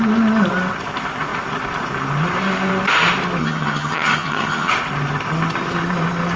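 Dishes and utensils handled at a kitchen counter: a few sharp clinks and knocks, the loudest about two and a half seconds in and three lighter ones about a second later.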